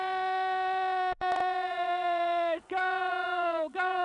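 A football commentator's drawn-out celebratory yell at a goal: one long held cry of almost three seconds, then a second held cry that sags slightly in pitch at its end. A brief dropout cuts the sound about one and a half seconds in.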